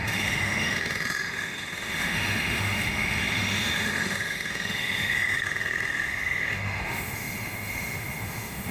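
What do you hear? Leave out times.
Wood lathe running with a steady high whine while a hand chisel cuts a spinning wooden blank for an idler wheel.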